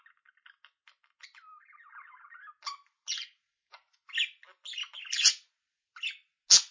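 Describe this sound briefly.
Kea calling: a string of short, irregular squawks and chirps.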